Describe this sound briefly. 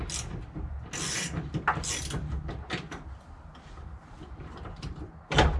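Seatbelt height adjuster and plastic door-pillar trim being worked by hand: an uneven run of clicks and knocks with stretches of plastic scraping and rattling.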